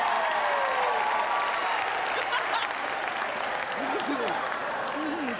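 Audience applauding steadily, with a few voices heard through it in the second half.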